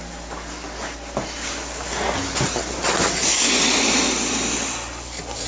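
A man's long breathy sigh close to the camera microphone, loudest a little over halfway through, with a few light clicks and rustles of the handheld camera being moved.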